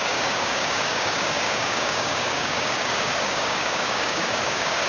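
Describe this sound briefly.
Small rocky forest stream rushing over stones: a steady, even water noise.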